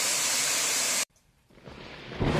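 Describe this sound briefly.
Waterfall pouring down a rock face close by.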